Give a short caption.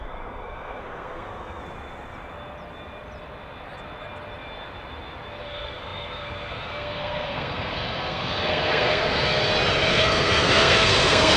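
Jet airliner passing low overhead on its landing approach.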